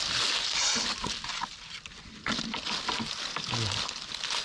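Water splashing, then a run of sharp clicks and knocks starting about halfway through.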